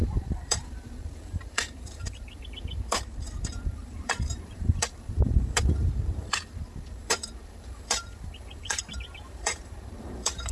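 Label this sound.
hoe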